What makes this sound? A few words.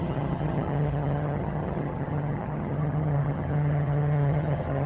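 traffic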